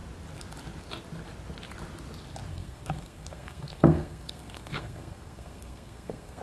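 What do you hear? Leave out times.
A silicone-coated whisk stirs thick financier batter in a glass bowl. The sound is faint and irregular: soft wet squelching with light clicks of the whisk against the glass.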